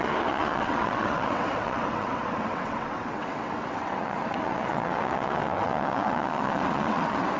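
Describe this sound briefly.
Road traffic passing: two vehicles go by one after the other, each swelling up and fading away.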